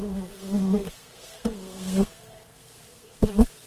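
A man humming without words at a fairly steady pitch: a note of about a second, a shorter one, then a brief loudest one near the end.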